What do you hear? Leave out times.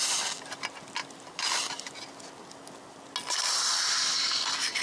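Hand-tool work: three bouts of scraping.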